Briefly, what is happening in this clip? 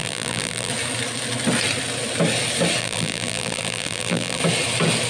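Stir-fry of chilies and field snails sizzling in oil in a non-stick frying pan as a wooden spatula stirs it, with irregular knocks and scrapes of the spatula against the pan.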